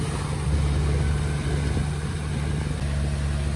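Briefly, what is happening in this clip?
Komatsu D20P bulldozer's diesel engine running steadily at one pitch, its low drone easing briefly a couple of times.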